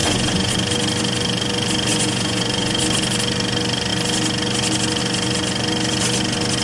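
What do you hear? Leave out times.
A steady mechanical whirr with fast, fine clicking.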